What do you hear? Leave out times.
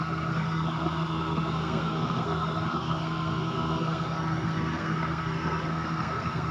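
A steady low hum with a constant hiss that does not change.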